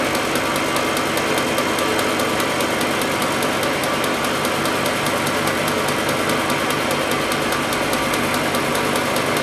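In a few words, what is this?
milling machine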